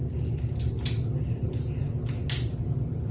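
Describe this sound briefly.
Eating sounds from a seafood boil: a dozen or so short, irregular clicks, smacks and cracks of a person eating, over a steady low hum.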